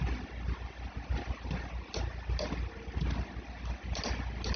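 Scattered clicks of a computer keyboard and mouse, a few sharp keystrokes at a time, as numbers are typed into a dialog box's width and height fields.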